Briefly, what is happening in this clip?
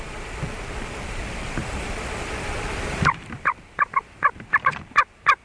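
Eagle calling: a quick run of about eight short, sharp yelps.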